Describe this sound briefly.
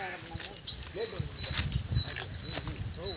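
Indistinct voices in the background, with a high-pitched chirp repeating rapidly and steadily throughout.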